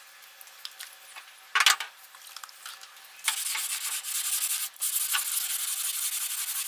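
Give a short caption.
Electric sander working a Citroën DS steel body panel, sanding down filler putty and primer to prep for paint. It sands in several runs that start and stop abruptly.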